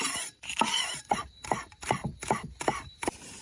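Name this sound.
knife chopping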